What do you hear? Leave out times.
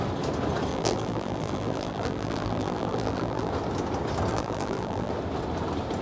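Chain log haul hauling a chained bundle of logs up a steel ramp into a sawmill: a steady mechanical rumble with scattered clicks and clanks of chain and wood.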